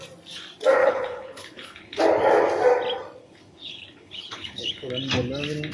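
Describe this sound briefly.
An animal barking.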